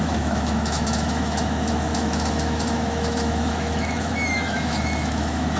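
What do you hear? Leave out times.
Tata Hitachi EX200LC crawler excavator's diesel engine running steadily as it digs and dumps earth into a tractor trolley, with tractor engines idling alongside. Occasional sharp knocks come from soil and stones being dropped.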